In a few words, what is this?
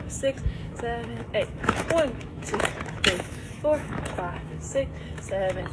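voice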